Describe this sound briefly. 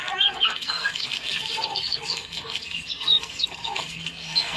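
A flock of young chickens peeping continuously.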